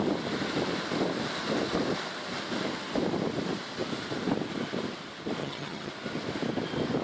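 Strong wind of about 35 knots buffeting the phone's microphone in uneven surges, over the rush of breaking seas and the sailing catamaran's wake.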